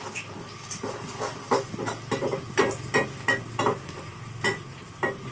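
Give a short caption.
Metal spatula scraping and clinking against a small wok as spice paste fries in oil: irregular clicks and scrapes over a light sizzle.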